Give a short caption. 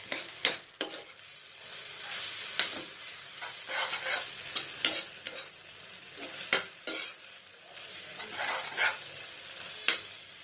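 Boiled Maggi instant noodles and fried potato cubes sizzling in hot oil in a frying pan while a metal spatula stirs them.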